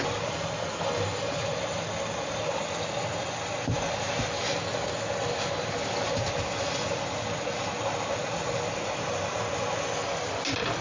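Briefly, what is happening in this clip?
Scattered sharp clicks and knocks.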